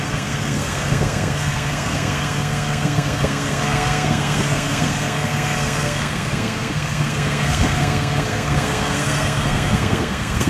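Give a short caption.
Forage harvester working a field of cut grass, its diesel engine running steadily under load with a constant hum and occasional clicks.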